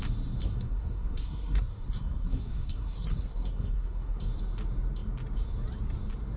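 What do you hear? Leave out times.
Car driving slowly in city traffic, heard from inside: a steady low rumble of engine and road noise, with scattered short clicks.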